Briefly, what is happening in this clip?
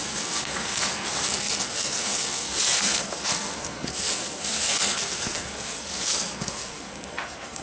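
Thin plastic bag crinkling and rustling in irregular bursts as it is handled.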